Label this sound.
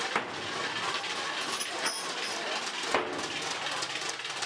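crowd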